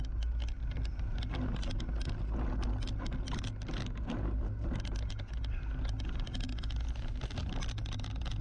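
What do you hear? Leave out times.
Mountain bike riding fast down a dirt singletrack: heavy wind rumble on the action-camera microphone, with tyre noise on the dirt and a constant stream of clicks and rattles from the bike over the rough ground.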